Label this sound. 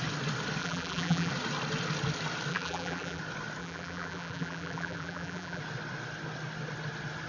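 water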